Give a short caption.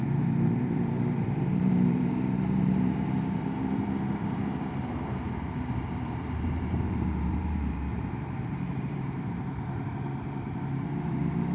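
Triumph Speed Triple 1200 RS inline-triple engine on its standard exhaust, running steadily while riding, its pitch rising and falling gently with the throttle. It is heard from a microphone inside the rider's helmet.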